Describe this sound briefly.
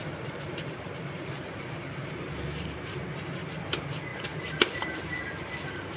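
Light crackling and clicking of a plastic sheet as a shami kabab patty is pressed into shape by hand.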